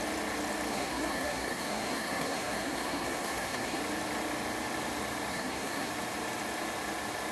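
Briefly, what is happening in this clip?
Machining centre's end mill cutting slots in an aluminium part under flood coolant: a steady, loud machining drone with several held tones.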